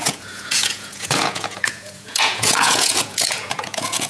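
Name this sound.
knife cutting cardboard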